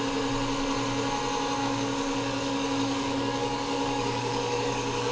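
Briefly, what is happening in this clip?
NordicTrack Commercial X22i incline motor running steadily, turning its worm-gear lead screw to lift the treadmill deck during an incline calibration run, its gears freshly regreased. The hum holds an even pitch.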